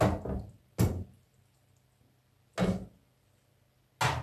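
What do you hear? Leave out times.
Serving spoon and dishes knocking and clinking as food is dished up onto plates. It comes as a string of short, separate knocks and scrapes at uneven intervals, with quiet gaps between.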